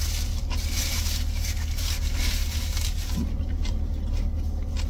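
A person chewing food with her mouth closed, soft mouth noises over a steady low hum inside a car's cabin.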